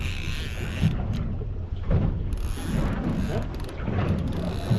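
Conventional multiplier fishing reel ratcheting in three short spells of about a second each, working line under the heavy load of a big halibut. A steady low rumble of wind and boat runs underneath.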